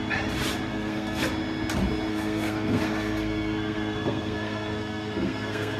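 Light knocks and scrapes of a Styrodur foam board being lowered onto the layout and pressed into place by hand, over a steady machine hum with a faint high whine.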